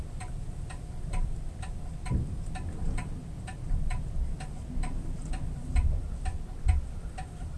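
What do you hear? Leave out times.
A ginger Munchkin tabby cat licking its fur.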